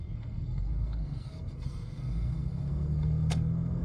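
Car engine and road noise heard from inside the cabin while driving in traffic: a steady low rumble, joined about halfway through by a steady low hum. A single sharp click sounds near the end.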